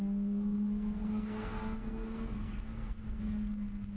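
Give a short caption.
BMW 328i E36's straight-six engine, with a stainless exhaust and 6-into-2 header, heard from inside the cabin under way.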